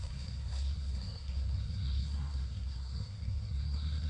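Insects droning steadily at a high pitch, with faint chirps, over a steady low rumble.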